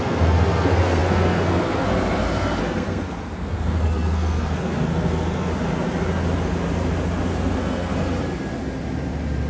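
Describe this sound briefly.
Heavy haulage truck's diesel engine running, a steady low hum over road and traffic noise.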